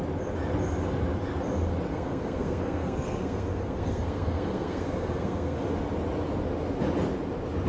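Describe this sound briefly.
Moscow metro train running between stations, heard from inside the car: a steady rumble and hum of wheels and motors.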